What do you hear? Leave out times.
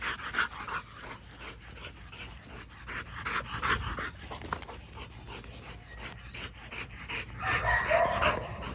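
A young dog panting rapidly and hard from exertion, with louder stretches a few times.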